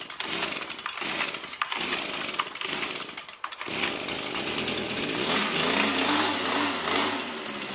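Small engine of a Stihl leaf blower set up as a leaf vacuum being started: it sputters in uneven bursts for about four seconds, then catches and runs, revving up and back down before settling into a steady run.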